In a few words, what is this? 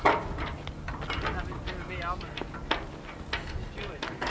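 hose coupling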